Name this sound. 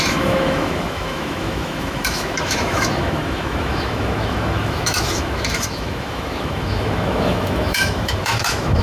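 spoon and pot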